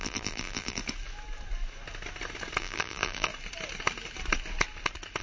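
A paintball marker firing a rapid string of shots, about ten a second, for just over a second, then scattered single shots popping around the field.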